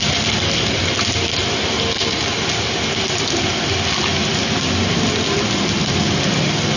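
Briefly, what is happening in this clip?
Potato and carrot fritter sizzling in shallow hot oil in a frying pan.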